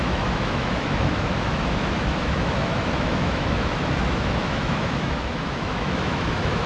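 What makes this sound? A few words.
river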